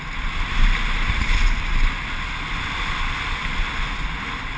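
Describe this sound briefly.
Wind buffeting the action camera's microphone over the rumble of a downhill mountain bike's tyres on a dirt and grass trail, with frequent knocks from bumps through the frame and suspension.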